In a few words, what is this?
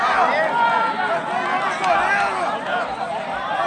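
crowd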